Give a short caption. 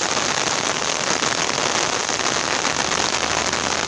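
Steady rain falling on the open water of a reservoir and its muddy bank: an even hiss full of countless small drop strikes.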